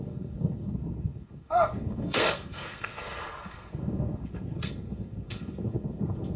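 A trap shooter's short call for the target, followed about half a second later by a single shotgun shot whose report rings and echoes for about a second. A few light clicks follow later.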